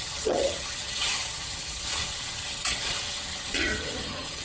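A spatula stir-frying shredded cabbage and carrots in a stainless steel wok, over a light sizzle, knocking against the pan four times, loudest about half a second in.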